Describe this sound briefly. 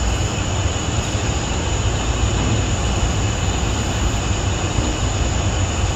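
Steady chorus of night insects such as crickets, a continuous high-pitched trilling that does not change.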